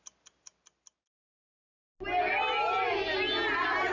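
Six faint clockwork ticks in quick succession, about five a second. From about two seconds in, a group of children's voices, loud and overlapping.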